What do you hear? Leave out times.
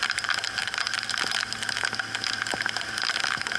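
Outboard motor of a river canoe running steadily at cruising speed, with a dense crackle of rain and spray striking the boat.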